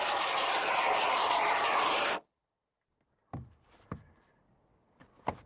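Expanding foam spraying from an aerosol can through its applicator straw: a steady hiss that cuts off suddenly about two seconds in. A few faint knocks follow.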